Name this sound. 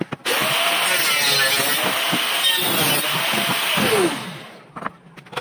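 motor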